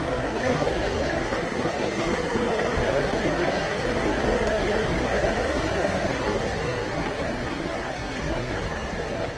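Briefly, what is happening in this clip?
Sea waves surging and breaking over a rocky shoreline.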